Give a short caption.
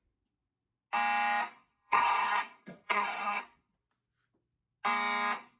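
Simplex fire alarm horns (a 2901-9838 and a 4903-9215) sounding the temporal code-3 evacuation pattern from a Potter PFC-4064 panel in alarm after a pull station is pulled.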